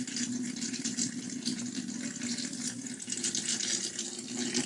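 Plasma electrolysis cell with its electrode glowing under water, running with a steady low buzz and a crackling, sizzling hiss as the water boils off as steam.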